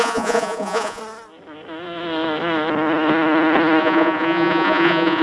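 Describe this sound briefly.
Honey bees buzzing en masse: a dense, steady droning hum with a clear pitch.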